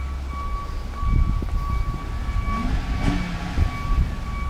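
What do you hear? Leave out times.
Outdoor ambience with a steady high-pitched tone running through it over a low rumble.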